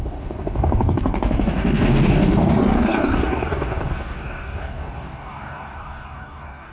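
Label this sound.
aircraft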